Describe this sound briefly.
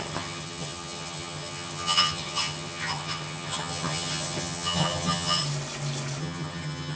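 Chicken and vegetables simmering in stir-fry sauce in a frying pan, a steady low sizzle, with a few clinks and scrapes of metal cookware and dishes.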